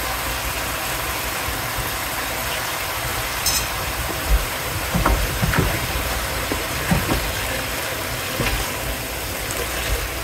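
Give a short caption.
Chicken and sauce sizzling in a pan on the stove, a steady faint hiss.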